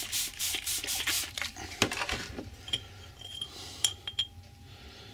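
Tea strainer of scenic grass being shaken to sift it onto a model railway baseboard, a rhythmic rasping at about four strokes a second that stops after about a second and a half. Then a few light knocks and small metallic clinks.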